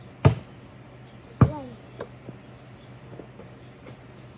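A basketball dropping from the hoop and bouncing on hard ground: two loud bounces in the first two seconds, the second ringing briefly, then quicker, lighter bounces as it settles. Near the end there is a close double knock as the ball is shot up against the rim and backboard.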